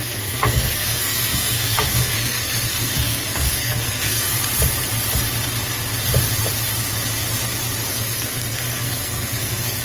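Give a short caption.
Sliced bell peppers and onions sizzling steadily in a skillet, with a steady low hum underneath.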